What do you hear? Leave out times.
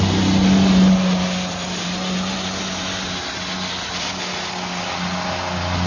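Multi-engine modified pulling tractor running at full power as it drags the weight sled, its note rising slightly.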